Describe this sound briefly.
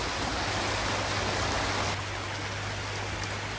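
Shallow river rapids rushing over stones: a steady wash of running water.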